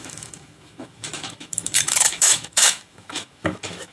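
Clear plastic tape being handled by hand: a run of short, sharp crinkling rasps, with the three loudest close together about two to three seconds in and a couple of smaller ones after.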